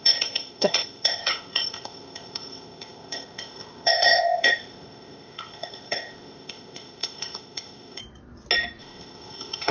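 A metal spoon clinking and scraping against glass mixing bowls as cheese is scraped out of a small glass bowl into a larger one: a run of short, ringing clinks, a louder pair about halfway through, and a loud knock near the end.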